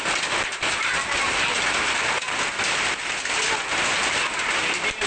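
Heavy rain and hail falling on waterlogged ground: a steady hiss of rain with scattered sharp clicks of hailstones striking.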